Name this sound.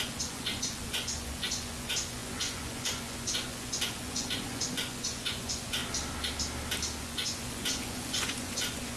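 ticking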